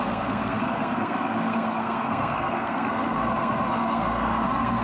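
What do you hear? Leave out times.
John Deere tractor's diesel engine running steadily at low speed while towing a magnetic sweeper across gravel, a constant low hum.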